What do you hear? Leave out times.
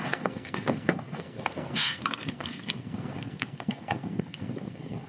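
Soda water poured from a plastic bottle over ice into a tall glass of whisky, the pitch of the pour rising as the glass fills, with the carbonation fizzing and the ice crackling.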